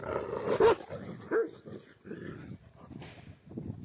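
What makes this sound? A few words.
dog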